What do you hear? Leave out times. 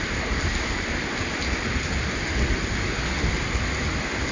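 Heavy rain falling steadily, an even hiss with scattered sharper drop hits.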